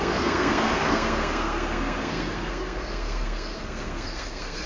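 A motor vehicle's running noise that swells about a second in and then slowly fades, with short high chirps through it.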